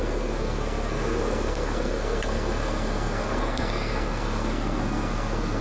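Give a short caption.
Outdoor air-conditioning condensing unit running: a steady hum of compressor and fan with a strong low drone. Scattered light clicks of hand tools and gauge fittings against the unit.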